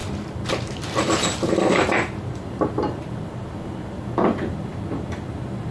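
Plastic bag of steel bolts and nuts being handled: rustling and metal clinking in a cluster of short bursts about half a second in, then a few single clicks.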